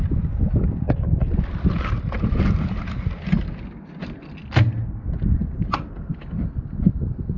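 Wind buffeting an action camera's microphone in a steady low rumble, with irregular sharp clicks and knocks, the loudest a little past halfway.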